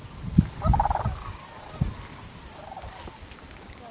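Sandhill cranes calling from a large flock: one clear call about a second in and a fainter one near the end of the third second. A few low thumps stand out as the loudest sounds.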